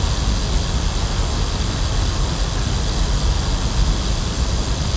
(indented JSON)
{
  "title": "Lokvica, Miren, Slovenia - Buzz from power line",
  "date": "2020-12-19 16:34:00",
  "description": "Buzz from power line in a foggy afternoon. Recorded with Sennheiser ME66.",
  "latitude": "45.88",
  "longitude": "13.60",
  "altitude": "230",
  "timezone": "Europe/Ljubljana"
}